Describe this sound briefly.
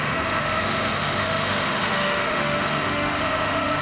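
A small boat's motor running at a steady pitch while under way on calm water.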